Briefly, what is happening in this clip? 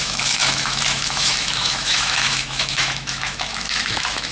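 Crinkling and crackling of a small wrapper being twisted and picked at by a child's fingers as she tries to tear it open by hand without scissors. The crinkles come irregularly, with a couple of sharper snaps.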